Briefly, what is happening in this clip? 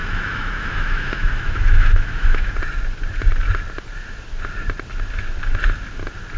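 Wind rush and low rumble on a helmet-mounted camera during a fast downhill mountain-bike run, with the bike's irregular thumps and rattles over rough dirt trail.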